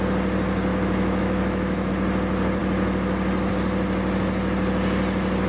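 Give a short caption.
Diesel engine of a train running steadily at a station, a loud even hum with a fixed pitch.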